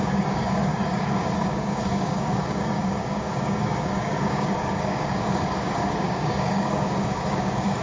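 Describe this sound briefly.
Homemade waste oil burner, running horizontally on a mix of used engine oil and vegetable oil, burning with a loud, steady, unbroken rumble. It is running somewhat over-fuelled; the owner thinks he has flooded it a bit.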